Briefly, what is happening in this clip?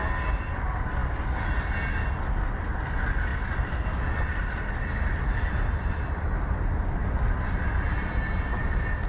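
General Electric AC4400CW-type diesel locomotives passing under power with a heavy, steady rumble. Several thin, high-pitched whines run over the rumble throughout.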